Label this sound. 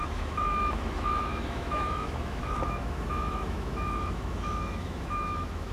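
reversing alarm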